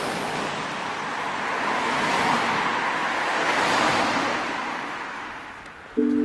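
Street traffic noise: cars passing, the rush swelling twice and then fading away. About six seconds in, a steady ringing chord like a singing bowl or chime starts suddenly.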